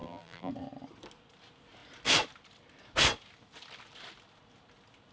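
Lock hardware being forced into a door: a short wavering creak, then two loud knocks about a second apart as the parts are pushed and tapped into place, and two fainter knocks after.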